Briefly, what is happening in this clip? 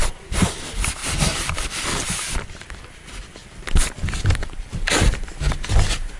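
Handling noise from the recording device as it is carried by hand: rubbing, scuffs, bumps and footsteps.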